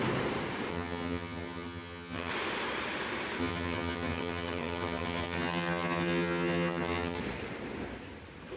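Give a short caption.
Ocean surf breaking on a beach.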